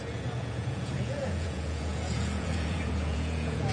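A motor vehicle's engine running steadily, its low hum growing stronger about one and a half seconds in, with faint indistinct voices.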